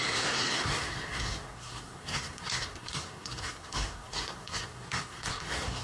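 Small spatula stirring thick powdered-sugar icing in a plastic bowl: a faint scrape at first, then irregular light clicks and taps as the spatula knocks against the bowl.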